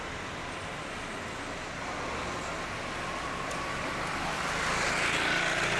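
Steady street traffic, then a motorbike passes close by, its engine rising to the loudest point about four and a half to five and a half seconds in and fading as it goes.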